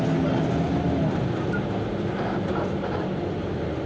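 Suzhou Higer KLQ6930G city bus on the move, heard from inside the cabin: steady engine drone with road noise.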